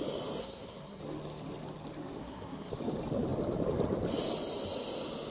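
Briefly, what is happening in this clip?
Scuba diver breathing through a demand regulator underwater.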